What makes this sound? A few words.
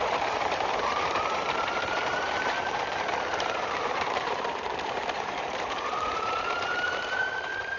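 siren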